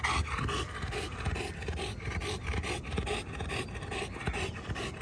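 A Saint Bernard panting with its tongue out, a quick, even run of breaths: the dog is tired out from play.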